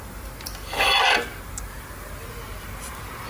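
A brief rubbing scrape, about half a second long and a little over half a second in, of a hand handling the finned casing of the Road Glide's factory Boom Audio amplifier under the fairing bracket, over a low steady hum.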